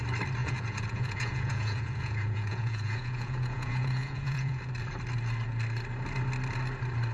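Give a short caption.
Off-road side-by-side (UTV) engine running steadily at low trail speed, with frequent rattles and knocks from the machine jolting over the ruts and rocks.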